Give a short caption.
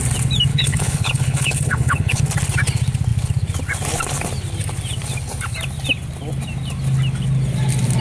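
Black Patta Kondai chickens clucking and calling softly while foraging.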